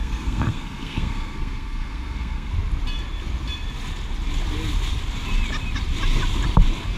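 Rushing white water around a round raft on a river rapids ride, with wind buffeting the camera microphone and faint voices. A single sharp thump about six and a half seconds in.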